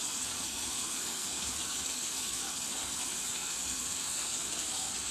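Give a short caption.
Steady rushing of shallow floodwater flowing over a road, with a high, constant insect-like hiss above it. After a brief cut.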